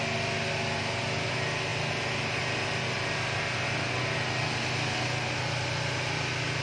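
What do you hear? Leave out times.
Motorboat under way: its engine runs steadily with a low hum, over a broad rush of wind and water from the hull and wake.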